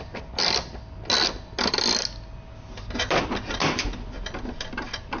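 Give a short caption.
13 mm socket ratchet wrench clicking as it loosens a nut: a long run of sharp ratchet clicks in back-and-forth strokes.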